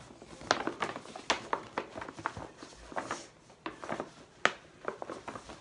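Handling noise of a paper gift bag and a foam squishy toy: irregular rustles and light knocks, with a couple of sharper clicks, one right at the start and one about four seconds in.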